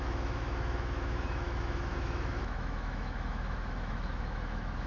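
Engine of heavy construction machinery running steadily, a low pulsing rumble, with a steadier higher hum over it that cuts off about two and a half seconds in.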